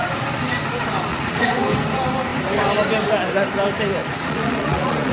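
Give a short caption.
Busy meat-cutting room: indistinct voices of several workers over a steady machinery hum.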